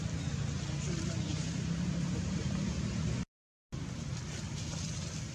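Steady low rumbling background noise, cutting out to silence for about half a second nearly three and a half seconds in.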